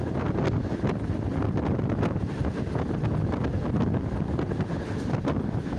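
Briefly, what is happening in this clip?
Wind buffeting the microphone held outside a moving passenger train, over the steady running noise of the coach on the track.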